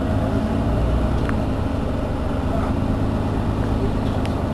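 Mercedes-Benz Citaro facelift city bus standing with its engine idling steadily.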